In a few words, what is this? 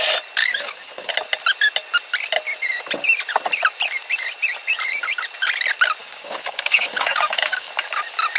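faucet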